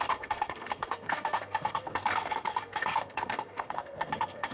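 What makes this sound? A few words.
horse hooves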